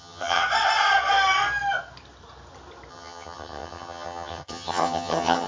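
A rooster crows once, a single call of about a second and a half starting about half a second in. Near the end come scattered light clicks and rustles.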